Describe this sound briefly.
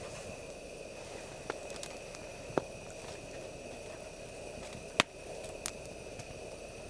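Wood fire burning in a mini fire pit.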